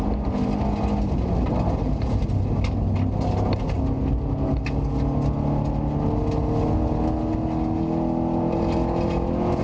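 Subaru Impreza 2.5 RS rally car's flat-four engine pulling hard under load, heard from inside the cabin, with a gear change about one and a half seconds in and then revs climbing slowly. Scattered sharp clicks of gravel strike the car along the way.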